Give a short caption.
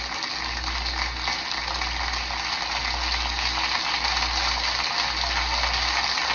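Steady hiss like static.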